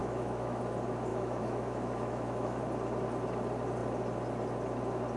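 Aquarium water bubbling and trickling steadily, with a low steady hum beneath.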